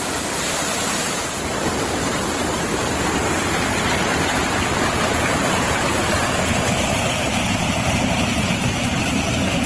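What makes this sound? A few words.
creek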